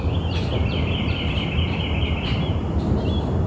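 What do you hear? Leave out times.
Wild birds calling from woodland.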